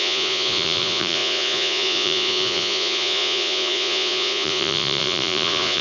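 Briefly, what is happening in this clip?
Imarflex electric hand mixer running steadily with a motor whine, its beaters whipping all-purpose cream and condensed milk in a stainless steel bowl.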